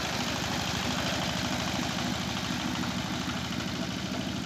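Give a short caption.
Single-cylinder diesel engine of an ACI R28 two-wheel power tiller running steadily as the machine puddles a flooded paddy field on cage wheels, its even firing beat growing fainter as it moves away.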